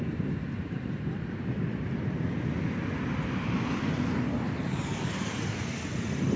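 Wind buffeting the microphone over the distant working of a steam locomotive as it pulls a passenger train away. A hissing rush swells about halfway through.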